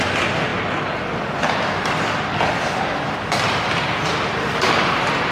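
Ice hockey play heard from the stands: steady arena noise with faint voices, broken by three sharp clacks of stick and puck about one and a half, three and a half and five seconds in.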